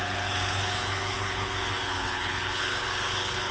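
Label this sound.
paramotor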